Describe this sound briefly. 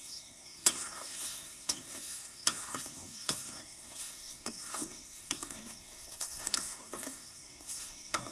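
A spatula knocking and scraping against a stainless steel pot as fish pieces, lemongrass and shallots are stirred, with the food sizzling in the pot. Crickets chirp steadily in the background.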